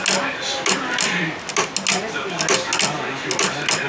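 Wooden pendulum clock's escapement ticking: the wooden escape wheel's teeth striking the wooden anchor pallets, giving sharp clicks in pairs about a third of a second apart, a pair a little under once a second.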